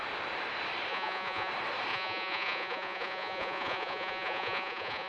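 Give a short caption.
Boeing 787-9 jet engines running steadily as the airliner taxis: a loud, even rush with a thin high whine on top.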